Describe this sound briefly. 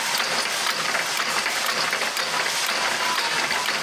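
Mechanical punch press running, stamping padlock plates out of steel strip with rapid, repeated metallic clanks over steady workshop machine noise.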